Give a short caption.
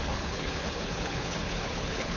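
Steady flight-deck noise of a Boeing 737-800 in flight: an even rushing of air past the cockpit with engine hum beneath it, heaviest in the low end.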